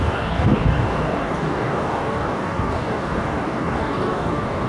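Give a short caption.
Wind blowing across the microphone: a steady rush of noise with stronger low buffeting gusts.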